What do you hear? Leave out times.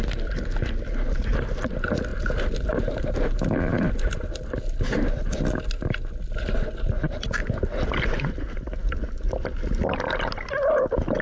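Sea water sloshing and splashing, with many scattered knocks and a steady low rumble underneath.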